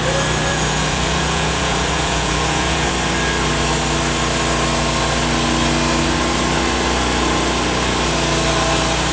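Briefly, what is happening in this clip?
The gasoline engine of a Woodland Mills HM130 portable bandsaw mill runs steadily without cutting.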